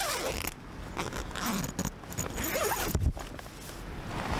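Camera handling noise: rustling and scraping against the microphone as the camera is moved about, with a few clicks and a low knock a little after three seconds in.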